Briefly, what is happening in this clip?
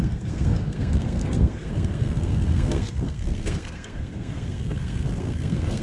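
Wind buffeting the microphone of a camera on a mountain bike riding fast down a dirt trail, a loud steady low rumble, with the tyres and bike rattling over the ground now and then.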